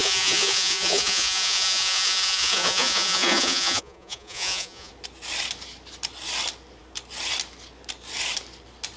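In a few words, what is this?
knife chopping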